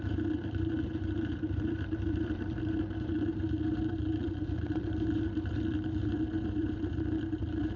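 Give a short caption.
Keen lathe running, driving a gear hob that cuts teeth into a large gear blank: a steady mechanical hum that holds an even level throughout.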